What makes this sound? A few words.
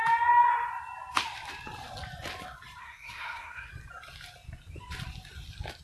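voices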